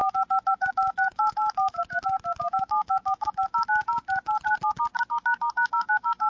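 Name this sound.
phone keypad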